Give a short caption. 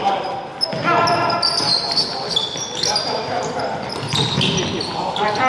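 Basketball being dribbled and bouncing on a hardwood gym floor during play, with the short high squeaks of players' shoes on the court.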